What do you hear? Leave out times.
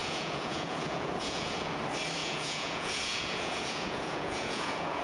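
Beijing Subway Line 2 train approaching through the tunnel, unseen: a steady loud rumble of wheels on rail, with irregular clatter.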